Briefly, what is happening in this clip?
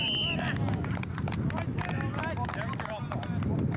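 Football players shouting on the field.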